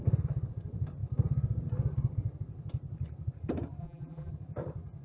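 Motor scooter engine running at low speed with a rapid low putter, louder in the first half and then easing down, as if slowing to a stop.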